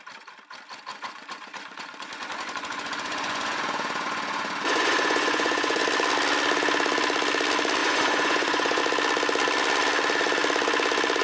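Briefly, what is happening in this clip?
Rebuilt 18 HP Chinese hand-tractor diesel engine starting after hand-cranking, its first test run.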